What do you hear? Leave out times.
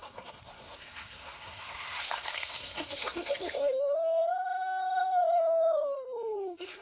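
Pork belly frying in hot oil in a wok: a steady sizzle with fine crackles.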